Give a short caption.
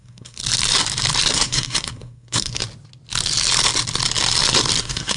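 Sports card pack wrappers being torn open by hand and crinkled.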